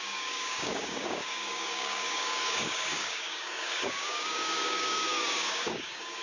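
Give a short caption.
Dyson V11 Absolute Pro cordless stick vacuum running with its motorised brush-bar head on a rug: a steady high motor whine over a rushing hiss of air.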